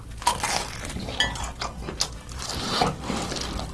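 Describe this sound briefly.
Close-up crunching and chewing of a crispy breaded fried chicken drumstick.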